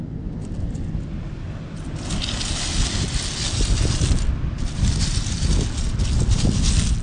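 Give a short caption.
A hand sifting through a pile of dry seashells.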